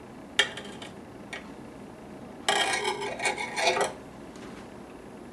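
Kitchen knife clicking and scraping on a glass cutting board while a slice of tomato is cut off: a sharp click about half a second in, then a longer run of clatter and scraping about two and a half seconds in as the knife is laid down on the glass.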